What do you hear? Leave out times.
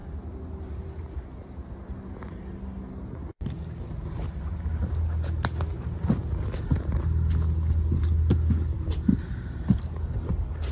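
Footsteps through dry leaf litter and twigs on a forest floor.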